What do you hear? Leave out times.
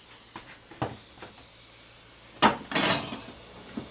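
Pneumatic brad nailer driving brads into wooden trim.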